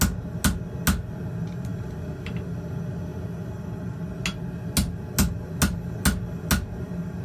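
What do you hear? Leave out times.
Farrier's hammer striking a red-hot steel horseshoe on an anvil to shape it, in two quick runs of about five and six ringing blows, with lighter clinks of the shoe and tongs before them. Under it a gas forge runs with a steady rumble.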